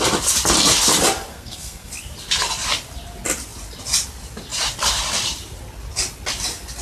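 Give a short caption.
Wet, gritty cement mortar being scraped and scooped with a small tin can and pressed by hand onto wire mesh, in irregular scratchy strokes.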